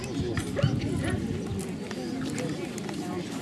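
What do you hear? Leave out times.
A dog barking a few times over the overlapping chatter of people.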